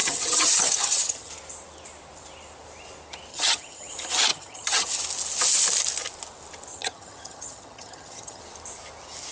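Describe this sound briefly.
Level and pencil on a sheet of plywood: scraping and rubbing as the level slides across the board and lines are marked, in short scattered bursts with quiet gaps.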